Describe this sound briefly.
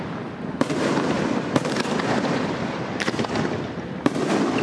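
Aerial firework shells bursting in quick succession.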